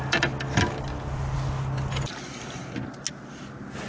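A small motor hums steadily at a low pitch, then cuts off abruptly a little over two seconds in. A few sharp clicks and knocks come early on the hum, and one sharp click comes about three seconds in.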